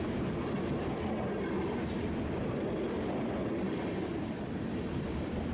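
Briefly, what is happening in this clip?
Freight train of tank cars rolling past close by: steady rumble of steel wheels on rail, with wheel clicks over the rail joints.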